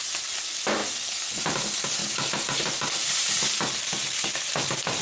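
Brussels sprout leaves sizzling in a hot stainless steel frying pan with oil and butter. A metal spoon clinks and scrapes against the pan as the leaves are stirred and the pan is shaken, with many sharp clicks from about a second in.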